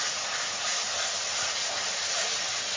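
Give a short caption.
Onion-tomato masala paste sizzling in hot mustard oil in a kadai as it is stirred, a loud steady hiss. This is the bhuna stage, the spices frying down in the oil.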